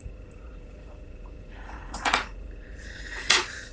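Small metal-and-plastic parts handled by hand: a few light clicks, then two sharper knocks about two and three and a half seconds in, as a small switch with gold-plated contacts is set down on a wooden table.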